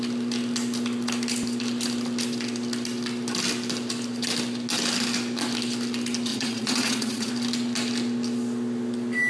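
Scattered taps and rattly clicks as a small dog paws and noses at a door stopper on the baseboard, with claws clicking on the hardwood floor. A steady low hum runs underneath and cuts off at the very end, just after a short high beep.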